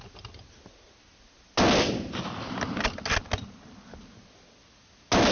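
Two rifle shots about three and a half seconds apart from a scoped bolt-action rifle, each followed by a short decaying echo. Between the shots come several short metallic clicks of the bolt being worked to chamber the next round.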